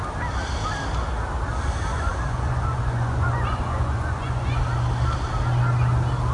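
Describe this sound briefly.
Geese honking, many overlapping calls throughout.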